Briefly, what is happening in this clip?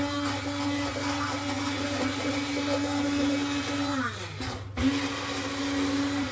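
Electric hand blender puréeing a red pepper dip in a saucepan.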